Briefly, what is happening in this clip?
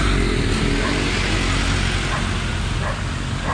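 Slow-moving road traffic: trucks and cars creeping past with their engines running, a steady low rumble.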